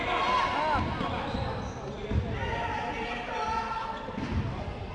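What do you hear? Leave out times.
Basketball being dribbled on a sports-hall floor, thumping again and again, with players' and spectators' voices calling out in the hall.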